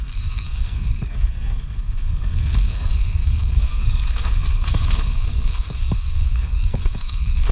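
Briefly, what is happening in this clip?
Mountain bike riding fast down a dirt forest trail: a steady low rumble of tyres and rushing air, with scattered clicks and rattles from the bike over bumps.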